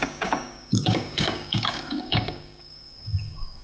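Computer keyboard typing: short runs of keystrokes with brief pauses between them, as a word in code is deleted and retyped, thinning out to a few faint taps near the end.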